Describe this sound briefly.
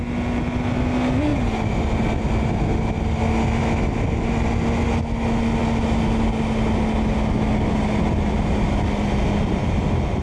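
Suzuki Bandit 600's inline-four engine running on the road.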